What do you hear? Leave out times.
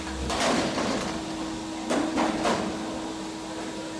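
Scattered knocks, taps and clicks of a thin aluminium aircraft skin panel being handled against the fuselage frame and pinned in place with skin pins, about a dozen in all.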